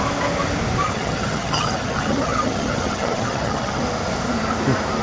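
GNR N2 class 0-6-2 tank steam locomotive working its train of coaches, a steady running sound with a single sharp click about one and a half seconds in.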